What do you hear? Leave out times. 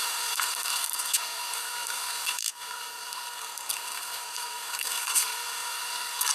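Scattered light clicks and knocks of hands handling and fitting the plastic housing parts of a Stihl MS170 chainsaw.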